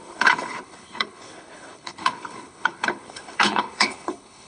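Steel hitch pin clicking and knocking against a quick-hitch bracket and tractor lower link arm as it is worked into the holes: a series of sharp metal clicks, some with a short ring, the loudest a little before the end.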